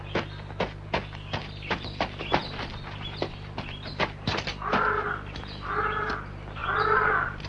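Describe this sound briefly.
Horse hooves clip-clopping in an uneven run of sharp clicks.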